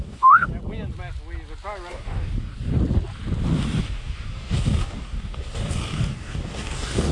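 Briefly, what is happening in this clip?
Footsteps swishing and crunching through tall dry prairie grass, close to a low-mounted camera, with wind buffeting the microphone.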